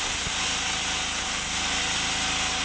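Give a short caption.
Engine-driven walk-behind concrete saw cutting wet through a concrete road with its diamond blade.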